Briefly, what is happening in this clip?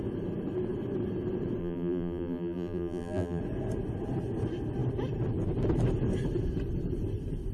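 Steady low rumble of a car's road and engine noise heard inside the cabin while driving.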